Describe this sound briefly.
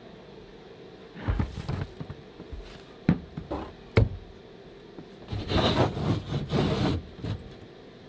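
Wooden cabinet door and removable cabinet floor panel being handled: several sharp knocks and clicks.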